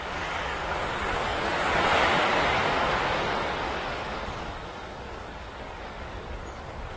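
Small waves lapping onto a sandy beach in a calm bay. One wash swells up and fades away about two and a half seconds in, with wind rumbling on the microphone underneath.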